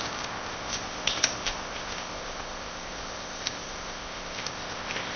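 Scattered light clicks and taps of a welding electrode holder and its brass cable terminal being handled and fitted onto the cable, over a steady hiss.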